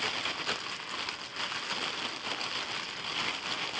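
Zip-top plastic bag crinkling as oiled, diced raw butternut squash cubes are shaken and tumbled inside it: a steady, dense crackle of plastic with many small knocks from the pieces.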